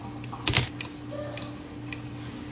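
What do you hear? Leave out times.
Handling noise.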